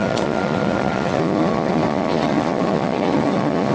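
Electric commuter train running on the track: a steady rumble with a faint whine that drops in pitch about one and a half seconds in, and a few light clicks of the wheels on the rails.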